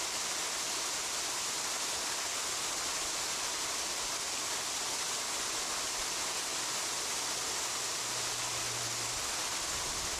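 Fountain water jets splashing steadily into the basin: an even, unbroken rush of falling water.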